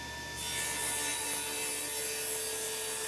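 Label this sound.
table saw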